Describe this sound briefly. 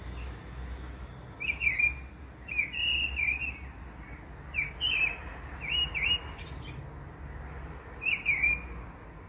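Small birds chirping.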